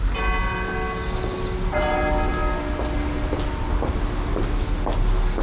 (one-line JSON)
{"title": "cologne, mittelstrasse, mittags", "date": "2008-06-04 12:22:00", "description": "soundmap: köln/ nrw\nmittelstrasse, mittags, schritte, verkehr, am ende die glocken der apostelnkirche\nproject: social ambiences/ listen to the people - in & outdoor nearfield recordings", "latitude": "50.94", "longitude": "6.94", "altitude": "58", "timezone": "Europe/Berlin"}